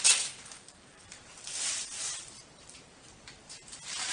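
Rustling and crinkling of a dress's packaging and embroidered fabric as it is handled: a sharp crinkle at the start, softer rustles about two seconds in and again near the end.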